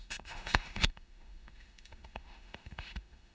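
A hooked striped bass splashing at the surface beside an aluminum boat. Two loud sharp knocks come about a second in, followed by scattered lighter knocks and clicks.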